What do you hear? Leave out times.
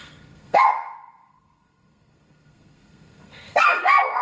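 Small pug-mix dog barking in short clusters of two or three sharp barks.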